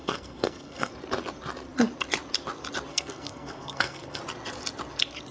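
Close-miked crunching and chewing of crispy batter-fried dried chilies (Guizhou jiejiecui snack), many sharp, irregular crunches as each bite breaks up.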